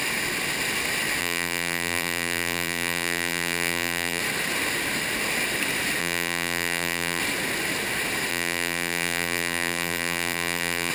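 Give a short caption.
Whitewater pouring over the falls' ledge and churning in the hole below, a steady loud rush.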